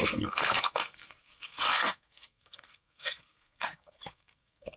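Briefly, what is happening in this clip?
Matchbox blister-card package being torn open by hand.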